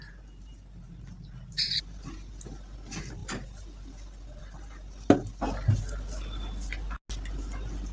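Close-miked eating sounds: fingers mixing and squishing cooked rice on a banana leaf, with small clicks and rustles. A sharp knock comes a little past five seconds in.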